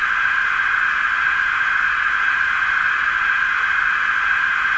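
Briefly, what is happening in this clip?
Steady steam hiss from the sound decoder of a Roco H0 DB class 50 steam locomotive model at a standstill, played through the model's small loudspeaker, which gives it a thin, narrow sound.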